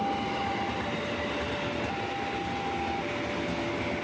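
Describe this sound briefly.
A KRL Commuter Line electric train passing close by on wet track, a steady rumble of wheels on rail.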